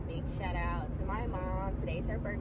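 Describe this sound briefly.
Steady low road and engine noise inside a moving car's cabin.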